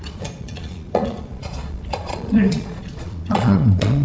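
A small child's hand scraping and knocking inside a metal cooking pot, making a few sharp metallic clicks, with brief vocal sounds near the end.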